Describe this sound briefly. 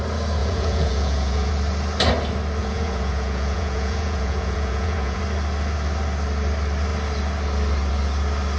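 Caterpillar 320D hydraulic excavator's diesel engine running steadily while it digs.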